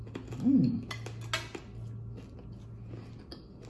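Eating sounds at the table: a fork clinking and scraping on a plate, a short closed-mouth 'mm' that rises and falls in pitch about a second in, and small mouth clicks. A steady low hum runs underneath.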